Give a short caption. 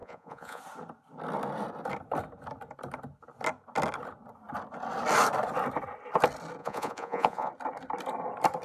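Plastic toy packaging handled close to the microphone as small figures are pushed out of it.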